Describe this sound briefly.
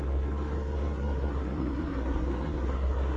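Narrow-gauge steam train under way, heard from the locomotive: a steady, loud low rumble of running and rolling noise with faint steady whines above it.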